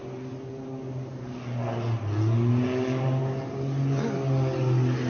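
Small propeller aircraft's engine droning as the plane dives low over the sea, its pitch wavering and the sound growing louder about one and a half seconds in.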